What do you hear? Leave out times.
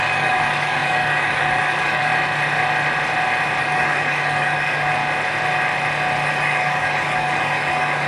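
A 5.6 CFM two-stage vacuum pump running steadily, pulling down the vacuum chamber. It makes a constant mechanical hum with a clattery edge.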